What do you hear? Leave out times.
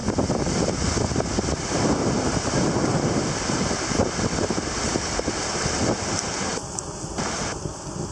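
Strong wind buffeting the microphone.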